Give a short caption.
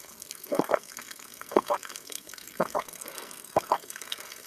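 Someone drinking spring water from a plastic bottle.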